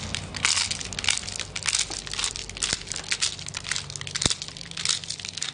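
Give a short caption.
Dried maize kernels being torn off a cob twisted by hand through a homemade pipe corn sheller lined with bolts, a dense, irregular crackling. Shelled kernels patter onto a concrete floor.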